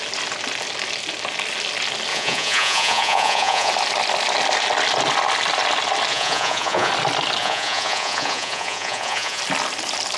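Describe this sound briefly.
Breaded chicken nuggets sizzling as they shallow-fry in oil in a frying pan, with a few sharp clicks.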